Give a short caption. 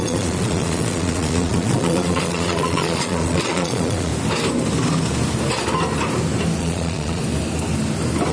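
Hydraulic breaker on a Caterpillar excavator hammering into a reinforced concrete wharf deck slab, a continuous rapid rattle of blows, with the excavator's engine running underneath.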